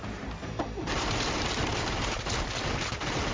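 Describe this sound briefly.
Film soundtrack automatic gunfire.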